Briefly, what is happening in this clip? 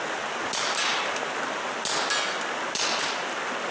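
Taurus TX22 .22 LR pistol fired through an aluminium fuel-filter suppressor with supersonic ammunition.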